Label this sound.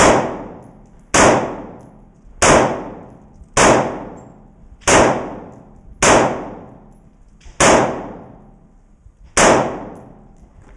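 gunshot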